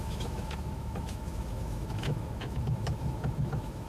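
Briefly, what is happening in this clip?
Scattered clicks, taps and soft knocks of plastic car interior trim at the overhead console being handled, with brief rustles, over a faint steady high tone.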